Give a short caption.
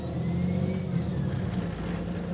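Double-decker bus engine idling, heard from inside the passenger saloon.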